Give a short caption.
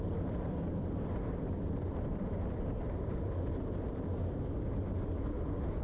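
Steady rumble of a freight train running at speed, heard from on board a car.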